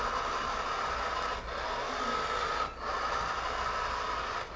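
Electric drive motor and plastic treads of a vintage Kenner remote-control Sandcrawler toy whirring steadily as it drives across a hardwood floor, with a brief break in the sound every second or two.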